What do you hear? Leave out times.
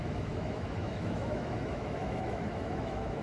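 Amtrak Northeast Regional's stainless Amfleet passenger cars rolling past on departure: a steady rumble of steel wheels on rail.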